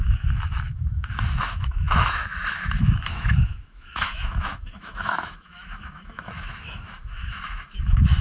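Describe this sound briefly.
Dirt bike engine running over rocks.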